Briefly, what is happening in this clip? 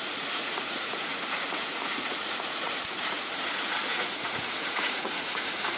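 Steady rush of a waterfall, with a few sharp knocks of a stone crushing chili peppers against a river rock.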